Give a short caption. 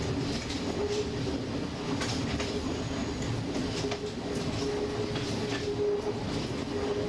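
Passenger coach wheels running on jointed track, clicking over rail joints.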